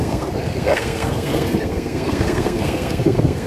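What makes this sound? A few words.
wind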